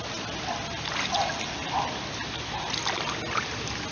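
Rain falling on deep floodwater: an even hiss with a few brief, sharper splashes.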